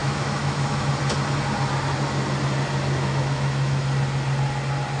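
Hardinge HLV-H super-precision toolroom lathe running in high speed at about 1500 rpm with a chuck on the spindle: a steady low hum from the spindle and variable-speed drive.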